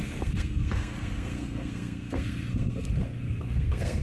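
A few faint, sharp knocks of footsteps on newly built wooden step boards as someone steps onto them to test that they hold.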